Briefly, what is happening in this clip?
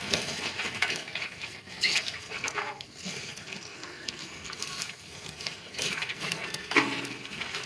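Wet dead leaves and twigs rustling and crackling as they are sorted by hand, with many small clicks and knocks against a metal basin scattered throughout.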